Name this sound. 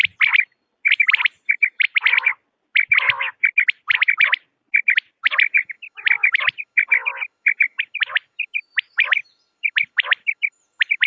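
quail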